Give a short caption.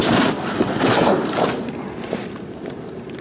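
Cardboard boxes and junk being shifted and rummaged through inside a dumpster.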